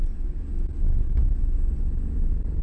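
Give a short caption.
Car driving on a narrow country road, heard from inside the cabin: a steady low rumble of engine and tyres on the road surface, with an engine note that drifts up and down as the speed changes.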